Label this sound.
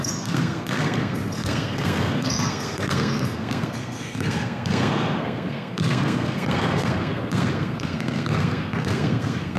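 basketball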